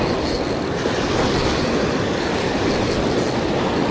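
Steady wash of surf and wind noise, with a Daiwa Revelry 4000D spinning reel being cranked to wind in a hooked fish.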